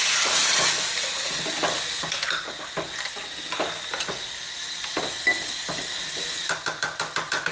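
Hot water poured from a steel pot into a steel pot of spiced rice on the stove, hissing as it hits the hot pan. Then a steel ladle stirs and clinks against the pot, with a quick run of about eight metallic taps near the end.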